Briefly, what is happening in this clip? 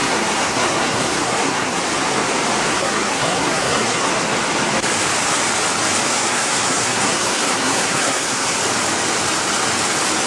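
Belt-type color sorting machine running while sorting watermelon seeds: a steady, even rushing noise with a faint low hum in it.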